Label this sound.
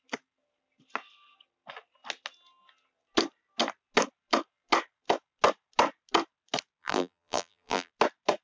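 pen on ice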